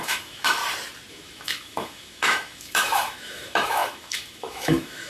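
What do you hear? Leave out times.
A metal spoon and fork clink and scrape against a ceramic plate as noodles are scooped and gathered: a string of short, irregular clinks.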